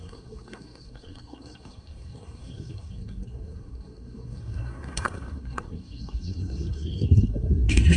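Outdoor ambience: faint bird chirps over a steady low rumble of wind on the microphone, with a sharp click about four and a half seconds in. The rumble grows louder near the end.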